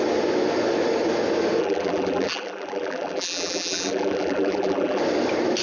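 Blacksmith handling a red-hot steel pickaroon head at the anvil: a short hissing scrape about three and a half seconds in and a sharp metallic clink near the end, over a steady low roar. Hammer blows on the anvil follow right after.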